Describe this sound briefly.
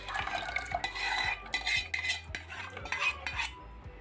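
A metal spoon scraping and clinking against aluminium cookware as tomato tadka is scraped out of a pan into cooked dal in a pressure cooker and stirred in. It comes in bouts of quick strokes.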